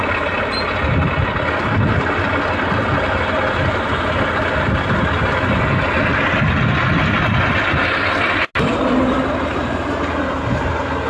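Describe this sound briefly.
Tractor engine running steadily as it pulls a tractor-mounted boom sprayer.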